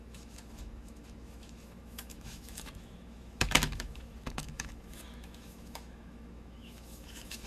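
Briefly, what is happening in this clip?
Trading cards being slid into rigid plastic toploaders by gloved hands: scattered light clicks, taps and plastic rustles.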